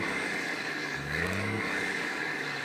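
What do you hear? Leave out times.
MAN TGA truck's diesel engine revved again and again through its loud 'sound pipe' exhaust with twin tips, in quick regular blips, each a short rise in pitch.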